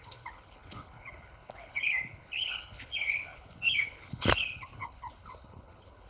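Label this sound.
cricket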